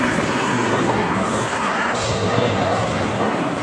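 Ice hockey play in an echoing rink: skate blades scraping the ice under a steady wash of arena noise, with a few sharp knocks of stick, puck or boards.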